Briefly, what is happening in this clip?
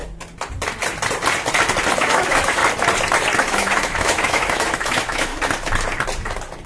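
Audience applauding.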